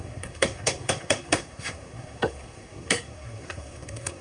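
Sharp metallic clicks and clinks of a spark plug spanner being handled and fitted: a quick run of about six in the first two seconds, then a few more spaced out.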